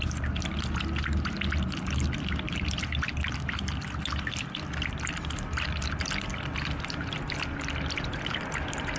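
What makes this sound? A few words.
trickling water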